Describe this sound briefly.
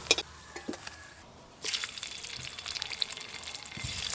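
Hot oil sizzling and crackling in an aluminium kadai as papaya dhoka pieces fry.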